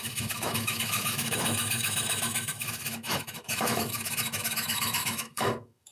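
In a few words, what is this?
coping saw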